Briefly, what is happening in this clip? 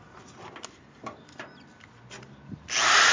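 Scattered knocks, clunks and rustles of someone moving about and handling things in a pickup truck bed.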